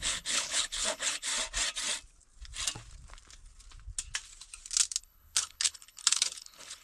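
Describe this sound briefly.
Hand saw cutting through a tree branch.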